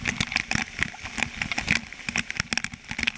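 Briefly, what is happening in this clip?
Water gushing and spraying through a dam outlet, with spray and droplets hitting close to the microphone as a dense, steady patter.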